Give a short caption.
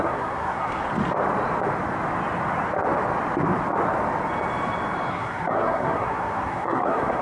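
Fireworks and firecrackers going off around a neighborhood: a dozen or so muffled bangs at irregular intervals over a steady background hiss.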